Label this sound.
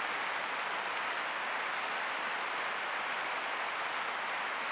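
audience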